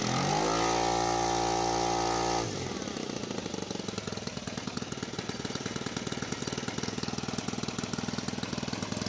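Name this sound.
model airplane engine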